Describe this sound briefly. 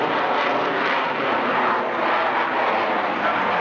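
Twin-engine F/A-18 fighter jet flying a display overhead, its jet engine noise a steady, even rush with no marked rise or fall.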